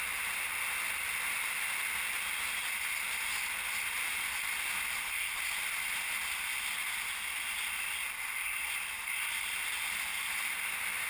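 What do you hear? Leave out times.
Steady wind rushing over the microphone of a moving camera, with road noise underneath.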